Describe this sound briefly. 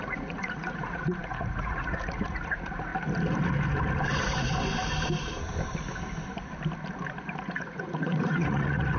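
Scuba diver breathing through a regulator underwater: a hissing inhale.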